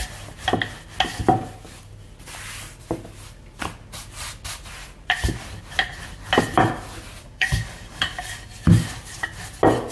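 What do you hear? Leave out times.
Wooden rolling pin working a ball of croissant dough on a floured worktop: irregular knocks and clacks as the pin is pushed and set down, some with a short ringing tone, between quieter rubbing of hands and dough on the surface.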